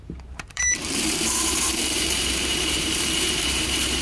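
The JJRC H37 Mini Baby Elfie drone's four small motors and propellers start spinning about a second in, after a few faint clicks and a short beep, then run steadily. This is a bench test after refitting the motors, to check that each one spins the right way.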